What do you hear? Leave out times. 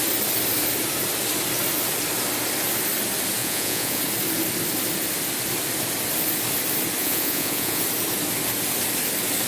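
Märklin H0 model train running.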